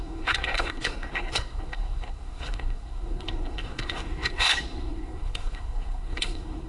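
Metal pulley hardware clinking and clicking as it is handled and fitted onto a tree-anchor sling, in scattered sharp clicks with the loudest about four and a half seconds in. A faint steady hum runs underneath.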